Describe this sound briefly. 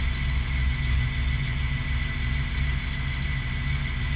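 Concrete pump truck's diesel engine running steadily at idle.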